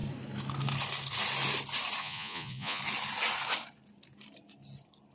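Thin plastic food packaging crinkling and rustling as the bag is carried and handled close to the microphone, loud for about four seconds, then dying down to a low background.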